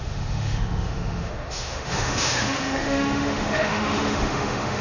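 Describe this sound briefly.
Track-tamping machine working: a steady diesel-hydraulic drone with a wavering high whine, as the tamping units cycle.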